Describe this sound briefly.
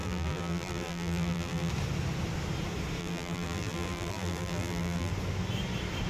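Steady low rumble of passing road traffic.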